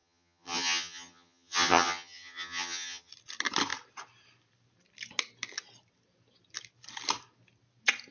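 Crunching and chewing on frozen jello-coated grapes: irregular crunches, the loudest about one and a half seconds in.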